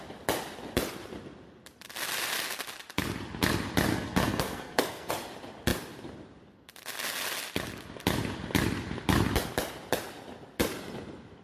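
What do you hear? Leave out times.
500-gram consumer firework cakes firing volleys of shells that burst into crackling stars.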